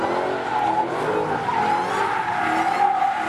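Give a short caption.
Dodge V8 muscle cars doing donuts: continuous tyre squeal from the spinning rear tyres.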